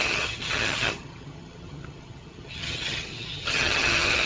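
Aerosol spray-on nail polish can hissing in bursts. A spray stops about a second in, and after a pause of about a second and a half the hissing starts again in two bursts, the second louder and longer.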